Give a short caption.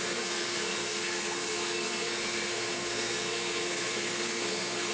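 CNC milling machine side-roughing a metal block with a long end mill: the steady whine of the spindle and cut under the hiss of mist coolant spray.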